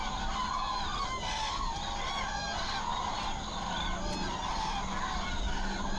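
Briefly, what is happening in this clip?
A large flock of common cranes calling at their evening roost in shallow water: a dense, unbroken chorus of many overlapping calls.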